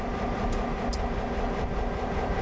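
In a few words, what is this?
diesel locomotive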